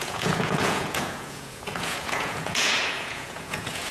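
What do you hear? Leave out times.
Hands working a fabric aircraft skin over its metal tube frame while pulling nylon zip ties tight. Irregular bursts of fabric rustling and zip-tie ratcheting are mixed with a few sharp knocks.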